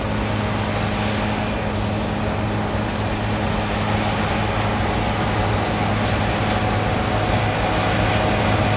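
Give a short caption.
Claas Lexion 8700 combine harvester running under load while cutting rice.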